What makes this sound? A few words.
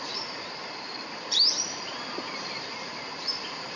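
squirrel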